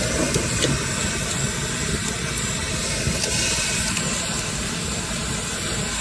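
Wood fire blazing under a cast-iron kazan on a grill grate: a steady hiss of flame with a few sharp crackles and pops from the burning wood.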